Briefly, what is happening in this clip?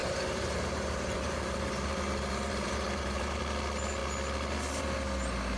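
Heavy diesel machinery engine running steadily, a constant low drone as silage is spread and compacted.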